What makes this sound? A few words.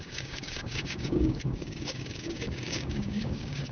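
brush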